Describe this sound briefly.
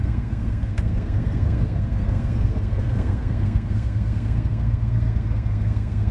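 1979 GMC Stepside pickup's engine running while driving slowly, heard from inside the cab: a steady low rumble whose engine note rises and falls a little.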